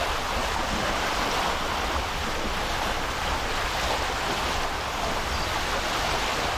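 Steady rushing noise of sea surf on a beach, with an uneven low rumble underneath.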